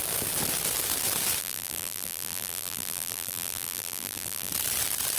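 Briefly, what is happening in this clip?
Firework fountain burning: a steady hiss of spraying sparks with rapid, dense crackling.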